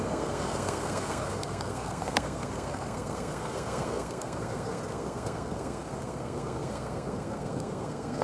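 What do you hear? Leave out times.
Steady outdoor wash of wind and water at the shoreline, with a faint steady hum of a distant boat engine underneath and a few light clicks.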